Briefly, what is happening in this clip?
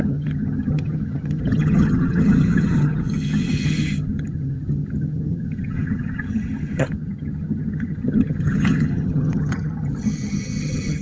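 Scuba regulator breathing underwater.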